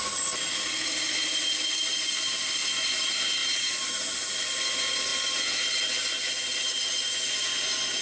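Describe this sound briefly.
Bandsaw running and cutting through a thick wooden block along a curved line: a steady machine sound with several high steady tones.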